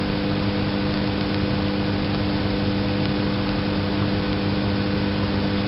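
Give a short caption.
AEG Öko-Lavamat 8650 front-loading washing machine running mid-wash: a steady hum with several held tones over a faint wash of water noise.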